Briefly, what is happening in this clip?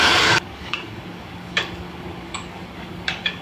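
Handheld hair dryer blowing steadily.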